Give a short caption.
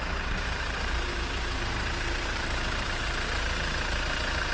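Van engines idling steadily, a continuous low rumble.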